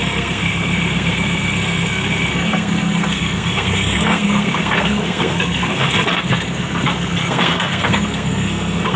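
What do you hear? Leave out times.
JCB backhoe loader's diesel engine running steadily with a steady high whine while the backhoe bucket digs.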